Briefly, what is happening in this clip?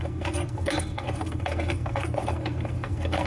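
Quick, irregular clicks and small metallic rattles as a hand turns the fixing nut up the brass threaded shank of a mixer faucet under a washbasin.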